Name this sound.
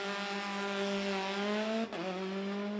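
rally car engine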